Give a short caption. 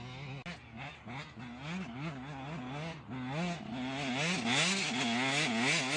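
Off-road dirt bike engines revving under load, the pitch jumping quickly up and down as the throttle is worked.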